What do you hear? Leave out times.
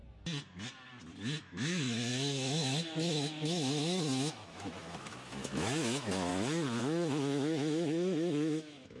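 2020 Yamaha YZ250's single-cylinder two-stroke engine ridden hard off-road. It revs up and drops back again and again as the throttle is worked and gears change, in loud bursts with short lulls between them.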